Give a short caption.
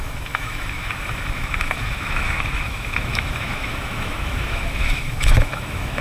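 Wind buffeting the microphone over the steady rumble and rattle of a mountain bike running down a rough downhill trail.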